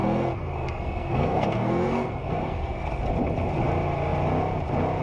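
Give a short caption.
A roughly 900 hp Trophy Truck engine heard from inside the cab. It revs hard and falls away again and again as the driver accelerates and lifts off the throttle.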